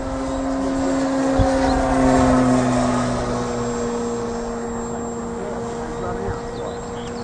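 Electric motor and propeller of a radio-controlled BJ-1 Duster model glider running with a steady hum, stepping up in pitch at the start, swelling in loudness around one and a half to two and a half seconds in and dropping slightly in pitch about halfway through.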